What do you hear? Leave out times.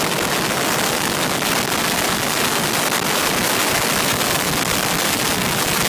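Steady wind rushing over the microphone of a vehicle ridden at road speed, with engine and road noise underneath.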